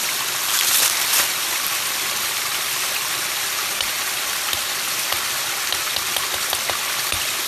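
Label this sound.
waterfall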